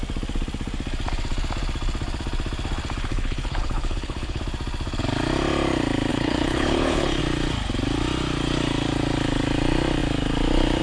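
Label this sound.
dirt bike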